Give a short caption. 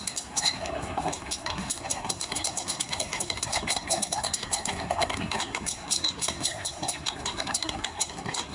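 Glass stirring rod clinking and scraping rapidly against the inside of a glass beaker, steadily stirring licorice powder into distilled water to dissolve it.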